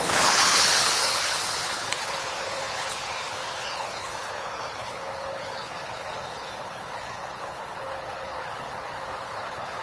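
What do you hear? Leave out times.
Steady rushing noise of traffic on a wet day.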